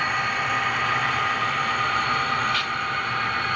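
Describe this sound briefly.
HO-scale Athearn GP39-2's Soundtraxx Tsunami sound decoder sounding an EMD diesel air horn in a series of long blasts with a short one, the grade-crossing pattern, over a rapidly ringing bell.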